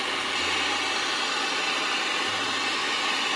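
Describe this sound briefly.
Brazing torch flame hissing steadily as it heats a copper pipe joint on an air-conditioner compressor.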